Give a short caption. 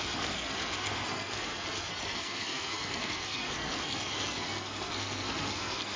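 UH-1Y Venom helicopter's twin turboshaft engines and main rotor running, a steady whine with rotor noise.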